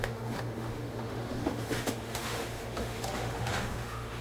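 Scattered light clicks and knocks of a white plastic slim storage cart being handled, over a steady low hum.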